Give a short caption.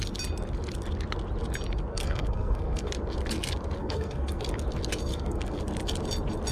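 Cats crunching dry kibble and nosing it around shallow stainless-steel plates: quick, irregular crunches and clicks, with a few light metallic clinks.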